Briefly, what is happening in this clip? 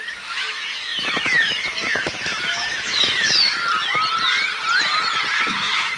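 A flock of African grey parrots calling together: many overlapping whistles and squawks that rise and fall in pitch.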